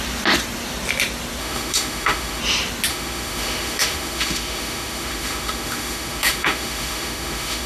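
Soft tabletop handling sounds: a paper plate set down on a table with a tap about half a second in, then scattered light clicks and taps as a felt-tip marker is capped and put down.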